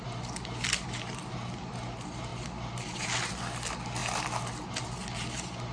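Chewing and mouth noises while eating a foil-wrapped sandwich, with a sharp click about a second in and soft rustling of a paper napkin wiped across the mouth around three to four and a half seconds in, over a steady low hum.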